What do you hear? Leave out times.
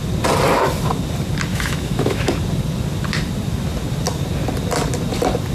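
Long straightened wig hair being worked with a flat iron and paddle brush.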